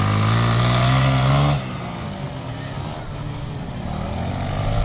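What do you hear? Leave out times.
Off-road motorcycle engine accelerating through a dirt-course turn.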